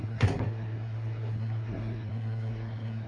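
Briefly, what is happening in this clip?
A steady low mechanical hum.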